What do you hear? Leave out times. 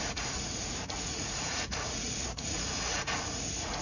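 Airbrush spraying paint.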